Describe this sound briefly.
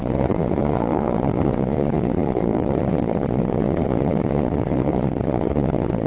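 Steady wind rush on the microphone and road noise from a handcycle riding along a tarmac road.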